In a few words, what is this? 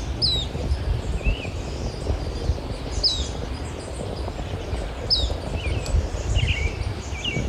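black phoebe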